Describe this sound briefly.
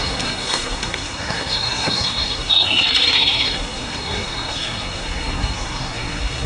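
Japanese robin (komadori) singing.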